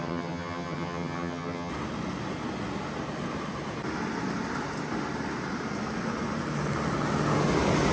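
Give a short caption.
2000 Bard 3-ton wall-hung heat pump running in heat mode: a steady fan noise over a low compressor hum.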